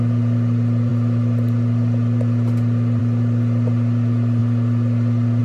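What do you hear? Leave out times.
A steady low hum at an unchanging level, with no breaks or changes.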